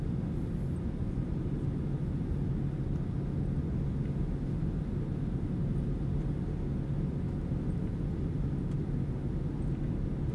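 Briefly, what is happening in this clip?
Cabin noise of a Boeing 767-300ER on final approach: the steady drone of its twin jet engines and the airflow over the fuselage, with a steady low hum.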